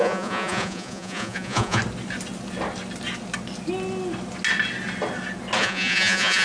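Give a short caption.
A few sharp clinks and knocks of metal against a ceramic roasting dish and pan, amid short stretches of faint sizzling from the hot, just-roasted meat's drippings.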